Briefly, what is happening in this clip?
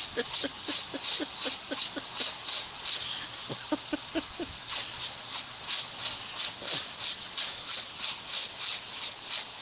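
Lawn sprinkler spraying a jet of water.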